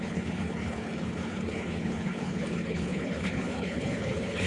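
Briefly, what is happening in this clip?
JET VBS 400 vertical metal-cutting bandsaw switched on by a push button.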